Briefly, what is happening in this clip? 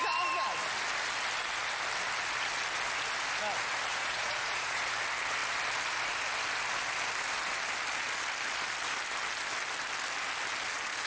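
Studio audience applauding steadily and at length.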